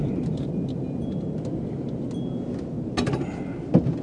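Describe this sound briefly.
Steel hand tools clinking on a threaded rod and nut as pliers and a wrench are set on them and turned to tighten the nut.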